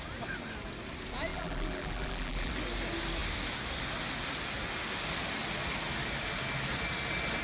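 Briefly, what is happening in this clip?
A Mercedes-Benz Citaro articulated city bus passing close by and pulling away. Its engine and drivetrain whine rises in pitch as it gathers speed.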